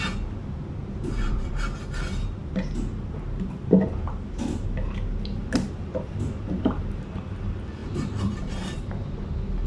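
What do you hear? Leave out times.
Cleaver blade scraping and cutting into a whole round scad on a wooden chopping board: faint clusters of short rasping strokes.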